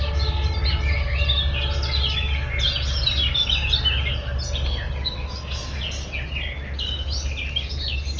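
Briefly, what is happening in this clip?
Several small birds singing and chirping, with many quick overlapping calls, over a steady low rumble.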